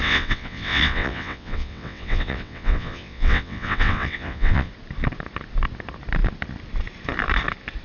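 Footsteps of someone walking on a concrete path, heard as regular low thuds about twice a second, with wind rumbling on the microphone.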